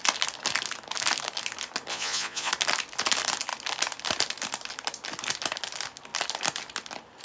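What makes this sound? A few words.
foil bag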